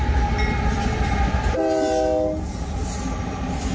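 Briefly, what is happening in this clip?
Union Pacific freight train's locomotive air horn sounding for a grade crossing.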